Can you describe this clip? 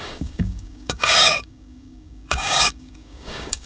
Scraping Wood v2
Just someone scraping wood
brush, brushing, grinding, pull, scraped, wood